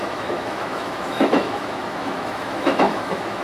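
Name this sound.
train wheels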